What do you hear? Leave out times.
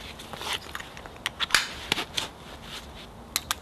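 Plastic backpack buckles snapping shut as the pack is strapped on.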